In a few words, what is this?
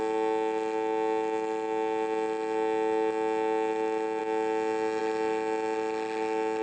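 TIG welding arc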